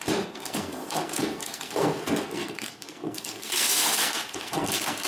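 Wrapping paper being torn and crinkled by hand as a present is unwrapped, in irregular rips and rustles, with the longest, loudest tear about four seconds in.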